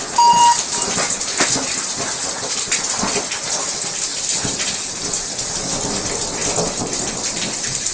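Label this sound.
thunderstorm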